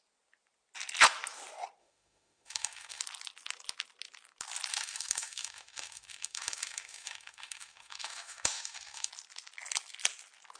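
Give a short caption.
Sequin- and glitter-packed slime squeezed and stretched by hand, giving dense crackling and crinkling with sticky pops.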